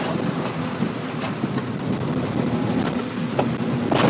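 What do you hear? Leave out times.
Mazda Miata's four-cylinder engine running under load during a wet autocross run, heard from inside the car, mixed with the loud rushing of water spray off the flooded pavement.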